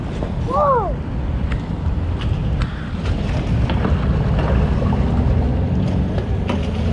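Wind and lapping water with light splashing as fish break the surface below the pier, a short high call that rises and falls about half a second in, and scattered sharp ticks. A motorboat engine comes up near the end.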